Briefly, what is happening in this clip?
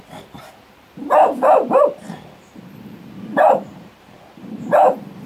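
Small shaggy dog barking, single barks and quick runs of two or three, about a dozen in all, with a low growl running between many of them; it is barking at the echo of its own barks.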